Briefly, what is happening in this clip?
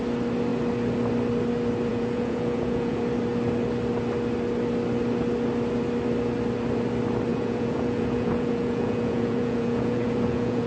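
Steady drone of running machinery aboard a ship: an unchanging hum with a fainter, higher hum above it and a hiss over both.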